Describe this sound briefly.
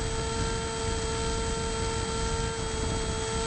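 FPV model aircraft's motor and propeller running at a steady pitch, a constant whine, heard from the onboard camera with wind rushing over its microphone.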